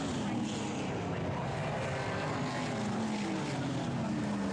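Engines of several speedway super saloon race cars racing around a dirt oval, a steady dense roar with revs rising and falling as cars pass close by, their pitch dropping as they go past.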